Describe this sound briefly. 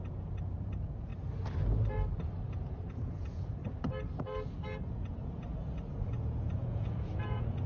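Steady low road and engine rumble heard from inside a car moving along a highway.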